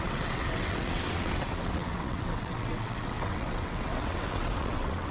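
City street traffic: a steady wash of passing vehicles, with a low hum that fades out about two seconds in.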